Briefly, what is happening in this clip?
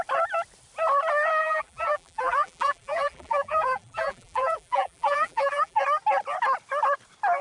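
A pack of beagles baying in full cry while running a rabbit's scent trail, a fast overlapping stream of hound voices.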